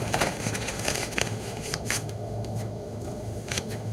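Sketchbook paper pages rustling and crinkling as they are handled and turned, in a string of irregular scratchy rustles.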